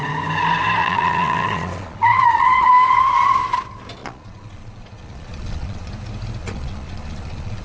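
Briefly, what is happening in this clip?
Muscle car driving and skidding.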